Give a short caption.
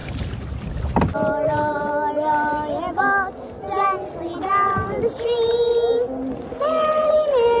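Wind buffeting the microphone over splashing water from a moving pedal boat.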